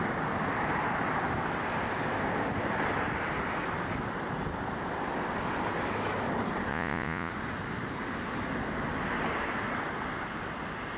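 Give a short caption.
Diesel locomotives running light past, a steady mix of engine and wheel-on-rail noise that swells and fades slightly.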